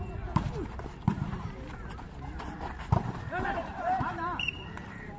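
A volleyball struck three times in a rally: sharp slaps of hands on the ball about half a second in, again just after, and once more about three seconds in, the middle hit the loudest. Faint shouts from players come between the hits.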